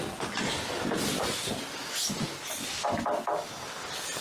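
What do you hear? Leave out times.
Knocks and thuds of people moving about inside an old timber boat: footsteps on the boards and doors or fittings being handled.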